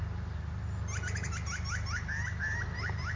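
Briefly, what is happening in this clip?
A butcherbird calling.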